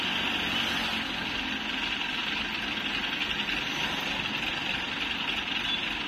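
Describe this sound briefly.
Diesel engine of an ACE 12XW mobile crane idling steadily with an even low hum.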